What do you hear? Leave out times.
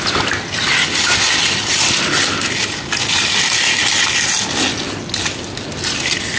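A hand swishing and squeezing water-soaked dry leaves in a bowl of water: faint, irregular splashing and rustling.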